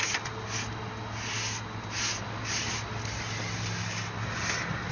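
An oil-soaked cloth sock rubbed back and forth along weathered wooden boards, staining the wood with used motor oil: soft swishing strokes about two or three times a second. A steady low hum runs underneath.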